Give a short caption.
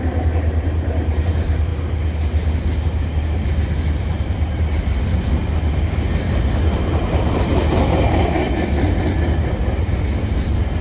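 Empty coal hopper wagons of a long freight train rolling past close by: a steady deep rumble with repeated clacks of wheels over rail joints.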